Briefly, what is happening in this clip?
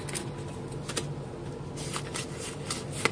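Trading cards being flicked through by hand, the card stock sliding and snapping against itself in a series of soft, irregular clicks.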